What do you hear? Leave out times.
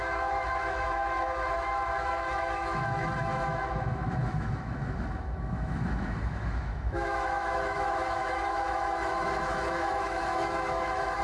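Multi-chime air horn of a CN SD75I diesel locomotive leading a freight train, sounded in long blasts.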